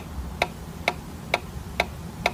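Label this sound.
solar dancing toy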